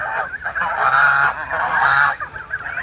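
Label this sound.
goose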